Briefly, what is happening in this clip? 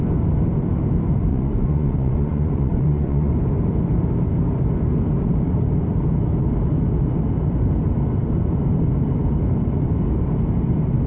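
Steady cabin noise of a Boeing 737-800 in descent, heard inside the cabin: a low, even rumble of its CFM56 engines and rushing airflow, with a faint steady hum above it.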